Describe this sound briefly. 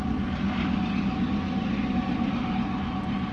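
Loaded Union Pacific coal train's GE diesel locomotives running, a steady low rumble with a constant high whine over it.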